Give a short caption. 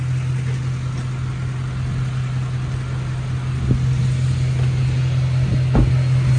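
Duramax diesel pickup engine idling with a steady low drone.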